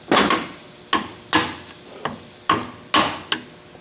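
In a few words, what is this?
hammer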